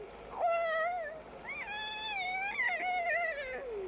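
A child's voice giving two long, high, wavering cries in a character voice, the second lasting about two seconds and falling away at the end.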